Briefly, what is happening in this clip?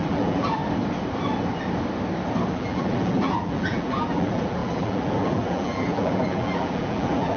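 Interior running noise of a JR Kyushu 815 series electric multiple unit at speed, heard from just behind the driver's cab: a steady rumble of wheels on rail with scattered clicks and rattles.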